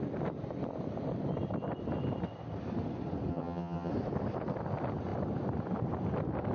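Steady wind rush over the microphone on a moving motorcycle, mixed with the motorcycle's engine and road noise.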